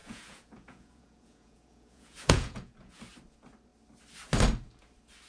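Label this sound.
bat strikes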